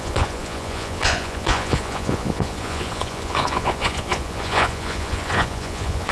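Flat stones clacking and knocking against each other as they are set and shifted on a dry stone wall: a run of irregular sharp knocks.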